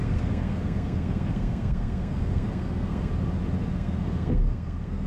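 Idling vehicle engine: a steady low hum. There is a light click right at the start and one dull thump about four and a half seconds in.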